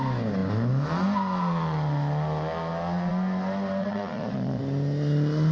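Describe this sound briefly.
Rally car engines revving hard as several cars in succession slide sideways through a corner. The pitch climbs and drops again and again as the drivers change gear and lift off.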